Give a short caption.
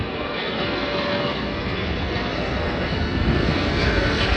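A British Airways Boeing 777-300ER's GE90-115B turbofan jet engines on final approach for landing.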